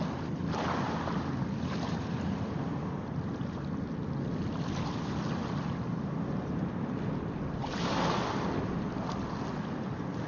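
Steady low rumbling room noise picked up by a camera's built-in microphone, with a few brief soft rustling swells, the clearest about half a second in and around seven and a half seconds in.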